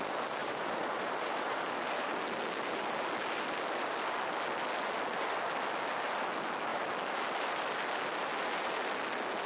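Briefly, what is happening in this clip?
Wind noise from the airflow over a wingsuit pilot's body-mounted camera in full flight: a loud, steady, unbroken rush.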